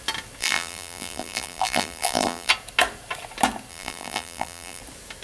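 Scattered light clicks and taps of a USB cable being handled and its plugs pushed into a small interface box and a laptop's USB port, most of them in the first four seconds.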